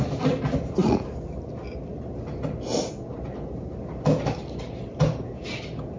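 A cat pawing and pushing its head into a cardboard box: several short cardboard scrapes and rustles with a few sharp knocks, not evenly spaced.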